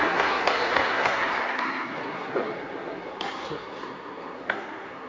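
Spectators applauding at the end of a table tennis point, dying away over about two seconds. Later, two sharp single ticks of the table tennis ball, about a second apart.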